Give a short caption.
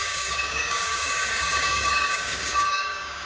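Angle grinder cutting a groove into a spinning steel yard-tractor wheel rim, the rim turned like a lathe. The motor whine sags and wavers under the pressure of the cut.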